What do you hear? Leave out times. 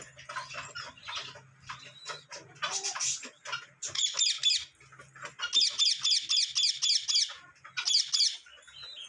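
Indian ringneck parakeets chattering and chirping continuously.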